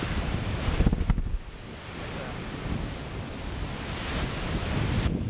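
Steady wind buffeting the microphone over the rush of ocean surf, with a quick run of loud low thumps about a second in.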